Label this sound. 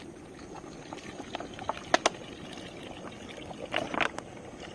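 stirring pot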